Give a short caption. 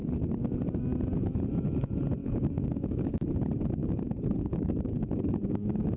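Motorcycle engine running at road speed, its pitch rising and falling a few times as the throttle changes, under heavy wind buffeting on the on-board microphone.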